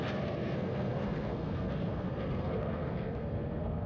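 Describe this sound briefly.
Military aircraft flying low overhead.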